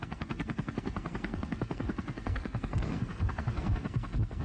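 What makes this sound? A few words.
helicopter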